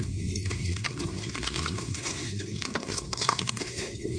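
Hands squeezing and crumbling a wet lump of ash in water: wet squishing and dripping, with many short crisp crackles as the lump breaks apart.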